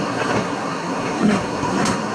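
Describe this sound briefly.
R62A subway train running along an elevated track, heard from inside the front car.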